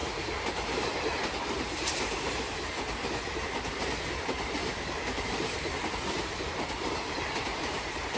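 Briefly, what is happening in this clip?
Passenger coaches of a train rushing past at speed close by, a steady rush with the wheels clattering over the rail joints.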